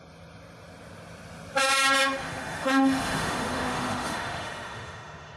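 Semi-trailer truck sounding its horn twice as it passes close by, a longer blast about one and a half seconds in and then a short one. The engine and tyre noise of the passing truck swells and then fades away.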